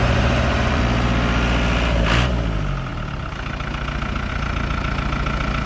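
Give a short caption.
Fiat Hesston 70-66 tractor's Fiat four-cylinder diesel engine running, its speed rising and falling several times, with a few sharp knocks along the way.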